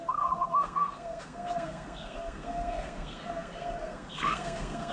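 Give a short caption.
Birds calling.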